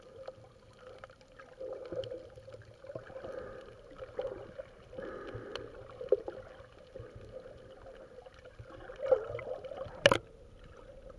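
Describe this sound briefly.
Muffled underwater sound picked up by a camera held just below the surface: water swishing and gurgling in irregular swells, with a few sharp clicks.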